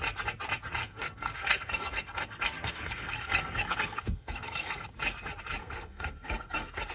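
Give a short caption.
Two-part epoxy being stirred on a piece of cardboard with a small pointed tool: faint, irregular scraping and scratching strokes.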